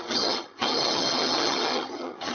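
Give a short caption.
Cordless impact wrench hammering on the blade bolt of a riding-mower deck: a few short bursts.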